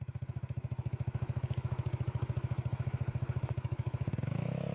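Motorcycle engine running with a rapid, even pulsing that grows louder. About four seconds in the pulsing smooths into a steady drone.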